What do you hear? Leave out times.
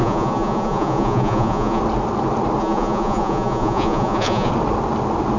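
Loud, steady road and engine noise inside a moving car, picked up by a dashboard camera, with a steady low hum throughout.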